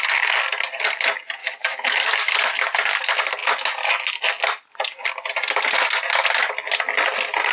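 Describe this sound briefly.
Clear plastic blister tray crinkling and crackling as it is bent and worked to free an action figure, in several bouts of dense small clicks and crackles with short pauses between.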